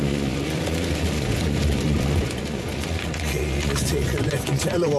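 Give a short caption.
A car driving on rain-wet roads, heard from inside the cabin: a steady low rumble of engine and road noise.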